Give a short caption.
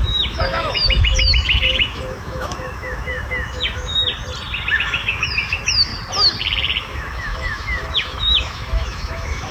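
Several wild birds calling and singing, with repeated chirps and fast trilled phrases.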